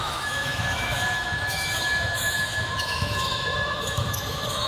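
Basketball being dribbled on a hardwood gym floor, with players' running footsteps echoing in a large hall.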